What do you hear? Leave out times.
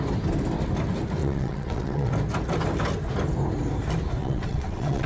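Amsterdam tram 474 running slowly past on street track: a low rumble with repeated clicks and knocks from the wheels on the rails.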